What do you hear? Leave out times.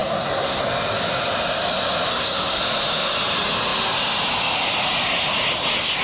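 Small model jet turbines of a radio-controlled MD-11 airliner at takeoff power, a loud rushing jet noise with a high turbine whine.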